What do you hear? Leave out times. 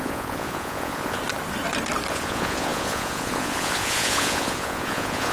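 Shallow river water flowing, with a few sharp splashes and clicks as a hooked chub thrashes at the surface and is scooped into a landing net.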